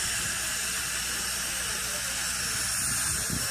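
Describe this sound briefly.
Steam hissing steadily from the 1927 ALCO-built steam locomotive Robert Dollar Co. No. 3, with a low steady hum underneath.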